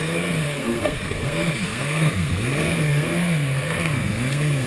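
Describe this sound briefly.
Yamaha SuperJet stand-up jet ski.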